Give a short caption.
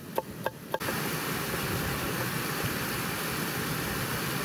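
Knife chopping on a wooden board.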